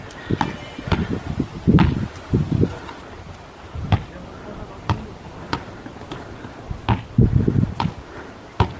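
A football being juggled in keepy-ups off the feet, knee and head: a string of sharp taps, irregularly spaced about every half second to a second.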